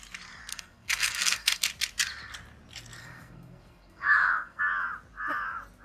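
A crow cawing repeatedly, about four caws in a row at an even pace, starting around three and a half seconds in. Before that, about half a second in, a quick run of sharp crackling clicks.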